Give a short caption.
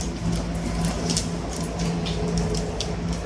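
Havalonka puppies scuffling as they play-wrestle on a fleece bed: a scatter of small clicks and scratches.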